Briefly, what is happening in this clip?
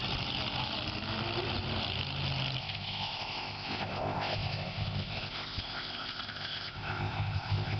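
Demolition derby cars' engines revving up and down.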